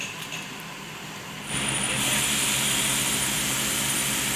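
Mercedes-Benz coach's diesel engine running steadily while being warmed up. About two seconds in it becomes suddenly louder, with a thin high whine over it.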